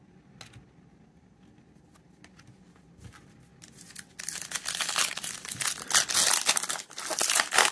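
A foil trading-card pack being torn open and its wrapper crinkled, starting about halfway through and continuing loudly in irregular crackles. Before that only a few faint taps of cards being handled.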